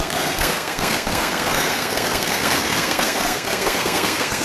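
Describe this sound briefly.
A long Diwali chain of small firecrackers (a 'wala' string of thousands) bursting in a continuous, rapid crackle of bangs far too quick to count, loud and unbroken.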